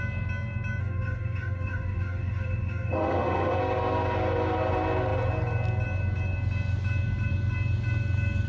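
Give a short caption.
BNSF diesel freight locomotive approaching, its engine rumble growing louder, sounding two long horn blasts for a grade crossing.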